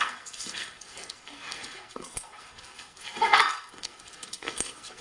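Two West Highland white terriers greeting excitedly, with three loud breathy huffs spaced about a second and a half apart and quieter scuffling between.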